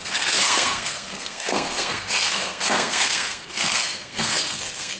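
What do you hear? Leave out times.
Hands kneading and pressing bread dough on a floured wooden board: a string of irregular soft rubbing and patting sounds.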